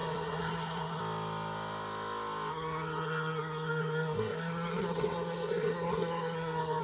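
Chevrolet El Camino's engine held at steady high revs during a burnout, rear tyres spinning on the pavement, with a brief wavering in the engine note about four and a half seconds in.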